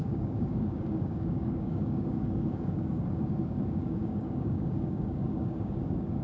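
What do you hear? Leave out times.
Steady cabin noise inside a Boeing 777-300ER in cruise: the airflow and GE90 engine noise, dense and low with a faint steady hum.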